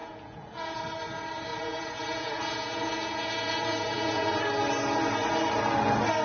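Multi-tone air horn of an Indian Railways EMD diesel locomotive, sounding continuously from about half a second in as the train approaches at speed. Its pitch drops near the end as the locomotive passes. The wheel and rail rumble grows louder underneath.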